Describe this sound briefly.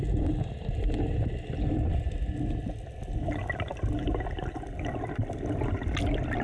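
Muffled underwater water noise heard through a GoPro's housing during a freedive.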